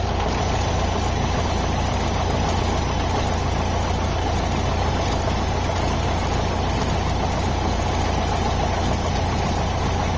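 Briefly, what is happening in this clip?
Single-engine light aircraft's piston engine and propeller running steadily at taxi power, heard from inside the cockpit as a loud, even, low drone.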